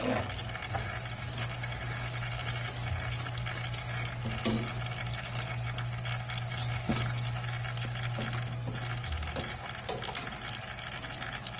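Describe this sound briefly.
Hydraulic oil trickling and dripping from the loosened hydraulic oil filter of a 1971 Bobcat M600, with scattered light clicks and taps of metal.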